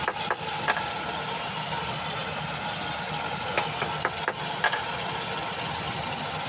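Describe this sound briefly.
A large disc grinding machine's motor runs with a steady hum.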